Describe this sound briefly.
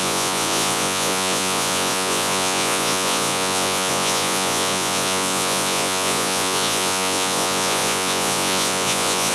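Steady rain falling: an even hiss of many drops, with a few faint single drop ticks standing out.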